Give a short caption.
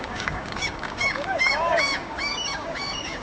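A group of birds calling.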